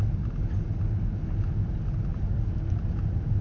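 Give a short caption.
Steady low rumble of cabin noise inside a Boeing 777-200 airliner, the engines and airflow heard through the cabin.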